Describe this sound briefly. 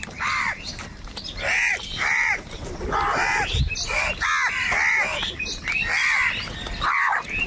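A large flock of house crows cawing loudly, many calls overlapping in a constant, harsh chorus with brief lulls, as the birds squabble over food.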